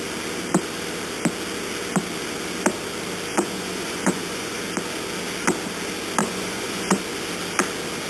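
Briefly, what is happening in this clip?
Radio-telescope recording of the pulsar PSR B0329+54 turned into sound.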